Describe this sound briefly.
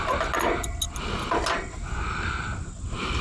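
Adjustable wrench working a bolt on an air-conditioner condenser's sheet-metal fan top.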